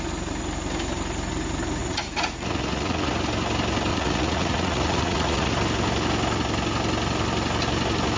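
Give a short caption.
Small dump truck's engine idling steadily, with a few abrupt shifts in its level and tone.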